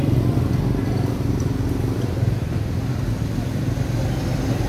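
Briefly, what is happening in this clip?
A steady low rumble, like a motor vehicle's engine running, throughout.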